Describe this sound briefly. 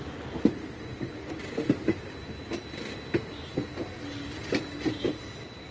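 A train running along the track.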